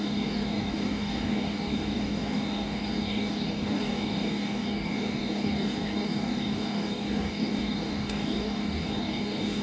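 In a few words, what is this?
hum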